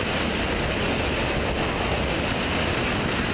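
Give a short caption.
Steady rush of wind and engine noise from a BMW F650GS motorcycle cruising at an even speed, heard from a camera mounted on the bike.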